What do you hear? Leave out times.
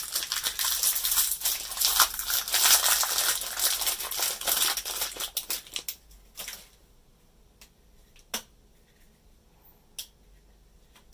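Crinkly glittery toy wrapping being peeled and torn open by hand. A few crackles come first.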